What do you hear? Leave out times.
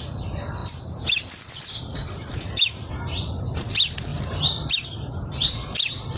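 Crimson sunbird (sepah raja) singing: a stream of high, sharp chirps and rapid trills.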